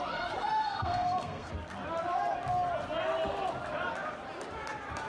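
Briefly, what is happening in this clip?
Basketball game sounds in a school gym: the ball bouncing on the hardwood court in short sharp thuds, mixed with spectators' voices and shouts echoing around the hall.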